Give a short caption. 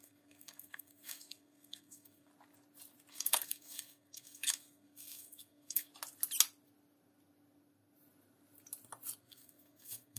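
Hands kneading, squeezing and folding a thick slime mixed with makeup and glitter, giving irregular sticky clicks and small wet pops.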